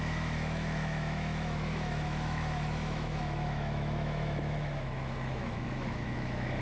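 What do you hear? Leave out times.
CFMoto CForce 625 ATV's single-cylinder engine running steadily under way.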